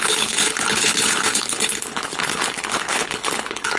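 Peanut M&Ms poured from a bag into the glass globe of a gumball machine: a dense, irregular clatter of hard-shelled candies hitting the glass and each other.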